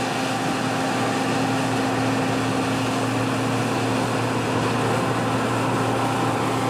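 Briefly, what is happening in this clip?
John Deere C670i combine harvester running steadily as it cuts wheat, a continuous mechanical drone with a few steady tones.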